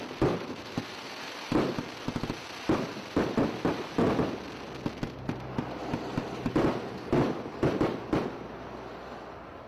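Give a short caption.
RP900 multi-shot firework cake firing.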